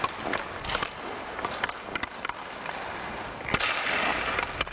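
Hockey skates carving and scraping on ice, with sharp clacks of sticks on pucks. A louder crack comes about three seconds in, followed by a hissing scrape of skate blades on the ice.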